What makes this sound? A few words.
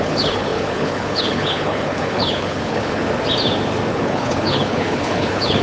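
bird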